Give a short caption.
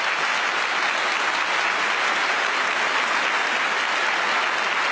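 Audience applauding.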